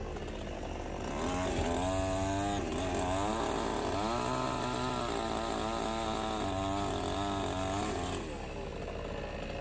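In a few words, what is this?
chainsaw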